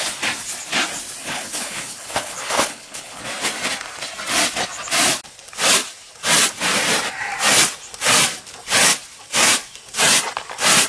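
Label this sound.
winnowing tray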